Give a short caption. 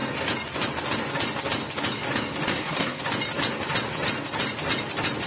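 Motor-driven blacksmith power hammer running steadily, its ram pounding a red-hot steel ship's engine valve flat on the anvil in rapid, even blows.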